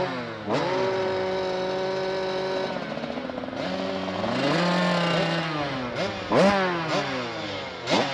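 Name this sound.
motorcycle engine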